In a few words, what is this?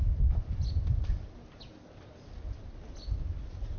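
wind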